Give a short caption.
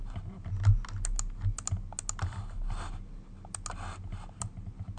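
Irregular clicks and taps from a computer keyboard and mouse, over a low steady hum.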